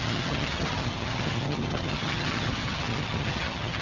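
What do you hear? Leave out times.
Wind buffeting the microphone of a moving motorcycle, with the engine's steady low hum underneath, its pitch drifting a little as the speed changes.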